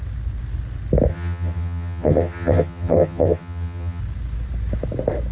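Fingertip taps on a smartphone's touchscreen, picked up by the phone's own microphone: about ten short, irregular taps over a low hum. The audio cuts off suddenly near the end.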